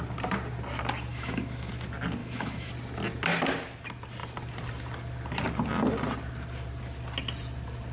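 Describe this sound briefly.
Hard plastic air filter box lid being handled and pushed into place, giving a few sharp clacks and knocks.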